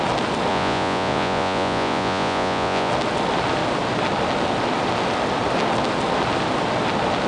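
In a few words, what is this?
noise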